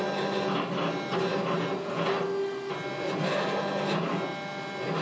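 K40 40-watt CO2 laser cutter running a cutting pass, its motors driving the laser head around the letter outlines: a buzzing, machine-like whine whose pitch shifts every second or so as the head changes direction.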